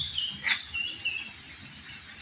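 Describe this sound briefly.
Cats eating dry kibble off a tile floor.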